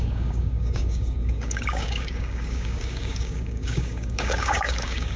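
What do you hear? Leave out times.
A slotted spoon stirring herbs through a large steel pot of liquid herbal decoction: faint sloshing and dripping, with scattered small splashes.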